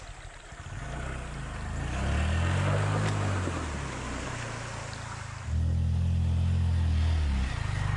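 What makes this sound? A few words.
motorcycle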